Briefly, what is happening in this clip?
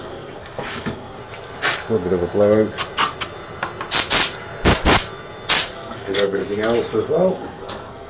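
Abrasive paper sanding the inside of a chestnut goblet turning on a wood lathe.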